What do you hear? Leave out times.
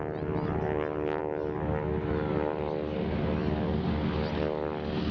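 Radial-engined World War II trainer warbirds in flight, giving a steady propeller drone.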